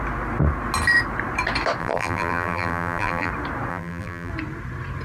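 Spoons and bowls clinking as they eat, with a heavier knock of dishware about half a second in and several sharp clinks over the next second and a half.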